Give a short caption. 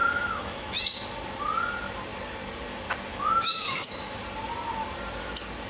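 Caged songbirds calling.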